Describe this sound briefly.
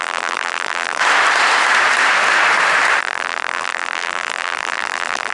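Audience applauding: a dense, steady clapping that holds throughout.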